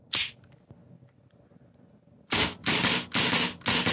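A gas blowback Hi-Capa 5.1 airsoft pistol fired rapidly without BBs, about four to five shots a second, the slide cycling fully on each shot. The run of shots starts about two and a half seconds in, after a single click near the start.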